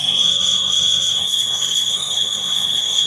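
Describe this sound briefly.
Twin Turbomeca Marboré turbojets of a Morane-Saulnier MS.760 Paris, heard from inside the cockpit.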